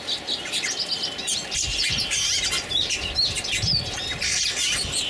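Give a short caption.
A flock of bramblings calling noisily, with many short overlapping chirps and wheezy calls that come in busier and quieter waves.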